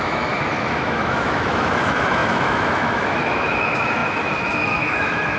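Carousel ride turning, heard from on board as a steady rumbling din that swells a little midway, with faint background voices.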